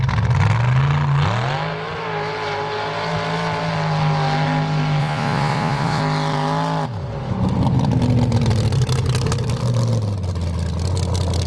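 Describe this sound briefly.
Mega truck's engine revving hard in a mud bog, with tyres churning and throwing mud.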